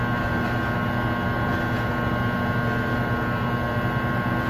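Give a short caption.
Electric hair clippers running with a steady buzz during a haircut.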